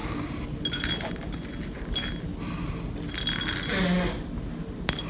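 Loose 4 mm glass beads clinking and rattling faintly in a small glazed ceramic bowl as fingers stir them, in scattered little clusters of clicks.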